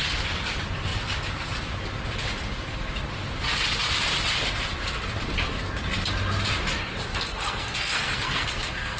mettmann, orthsgasse, schritte
schritte auf stufen in enger altertümlicher gasse
- soundmap nrw
project: social ambiences/ listen to the people - in & outdoor nearfield recordings